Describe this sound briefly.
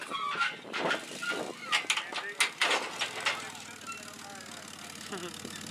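A vehicle engine idling steadily.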